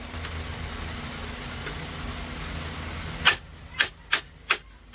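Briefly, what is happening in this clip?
Hammer blows on metal parts: a few single strikes.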